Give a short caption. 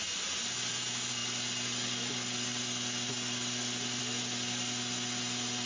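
BR Standard Class 4MT 2-6-0 steam locomotive standing with steam hissing steadily.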